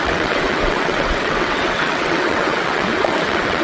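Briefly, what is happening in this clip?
Steady rushing of a rain-swollen creek's flowing water.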